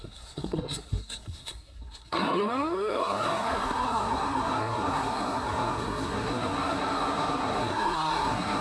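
A few knocks, then an Ego CS1800 18-inch battery chainsaw's electric motor spins up with a rising whine about one and a half seconds in and runs at full speed cutting into a tree trunk, its pitch dipping briefly under load a couple of times. Near the end the trigger is released and the whine falls away.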